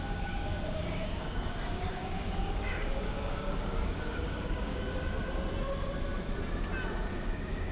Walking in the MRT Station, Footsteps and Traffic Sound